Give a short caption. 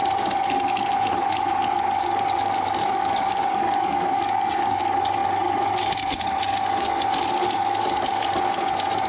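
Twin-shaft shredder running steadily with a constant whine from its drive, its hooked cutter discs crunching and tearing a green stalk fed into them.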